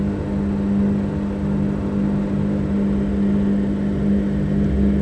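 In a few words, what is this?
hum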